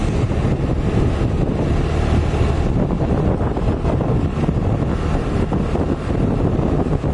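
Motorcycle riding along at steady speed: a steady low engine hum under heavy wind noise on the microphone.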